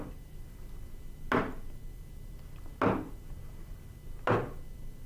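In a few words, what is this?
pointer tap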